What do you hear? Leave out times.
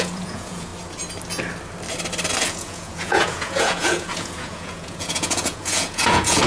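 Chef's knife slicing through a seared duck breast and knocking down onto a wooden cutting board: a few sharp knocks.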